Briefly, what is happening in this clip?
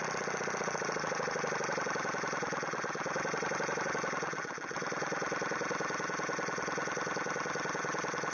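Stuart Turner Star piston-valve model marine steam engine running fast on compressed air: a rapid, even exhaust chatter with a hiss of air.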